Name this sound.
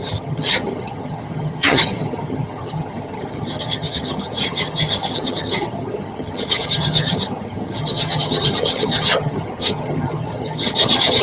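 paint scraper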